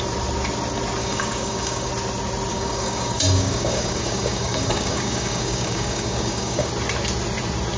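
Hot frying oil sizzling faintly and steadily in a pot after pork chops are lifted out. One sharp knock about a third of the way in, then two light clicks a second apart near the end.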